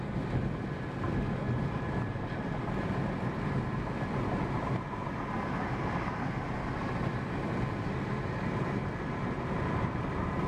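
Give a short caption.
Steady road noise inside a car cruising at highway speed: even tyre noise on the pavement with a low, steady engine and drivetrain hum.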